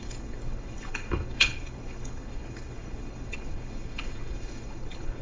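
A fork clinking and scraping on a plate, a handful of light, scattered clicks, one ringing briefly, over a low, steady hum.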